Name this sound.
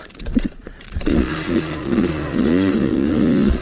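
dirt bike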